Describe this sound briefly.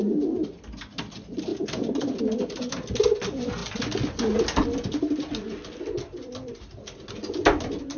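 Several racing pigeons cooing together in a small wooden loft: a continuous low, overlapping cooing. Wings flap now and then among scattered clicks.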